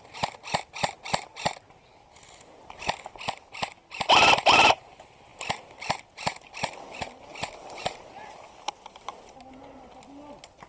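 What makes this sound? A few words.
airsoft gun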